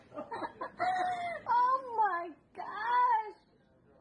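A 4-month-old baby fussing: two drawn-out, high-pitched, wavering whines, about a second in and again near three seconds.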